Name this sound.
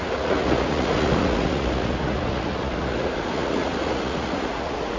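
surf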